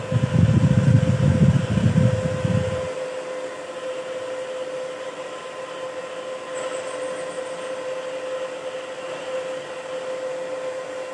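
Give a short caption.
Izumi MO 120 electric welding machine switched on and running idle: its cooling fan runs with a steady hum.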